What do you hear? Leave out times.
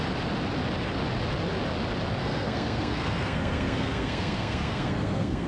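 Snowmobile running along a packed trail, a steady rushing noise of engine, track and air.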